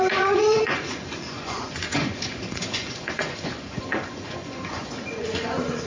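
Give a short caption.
Dominoes being stood upright one at a time on a wooden tabletop, giving light, scattered clicks.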